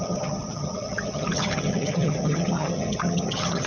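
Muddy ditch water sloshing and splashing around a man wading chest-deep and groping along the bank for fish by hand, over a low steady rumble.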